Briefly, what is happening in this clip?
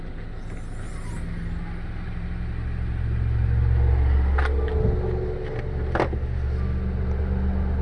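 A motor vehicle's engine running close by.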